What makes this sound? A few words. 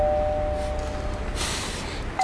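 doorbell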